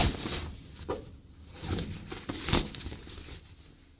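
Rustling and a handful of soft knocks from hands rummaging in a backpack to pull something out.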